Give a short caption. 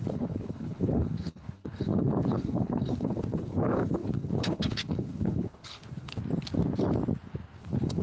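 Rustling and knocking as arrows are pulled from an archery target and gathered by hand.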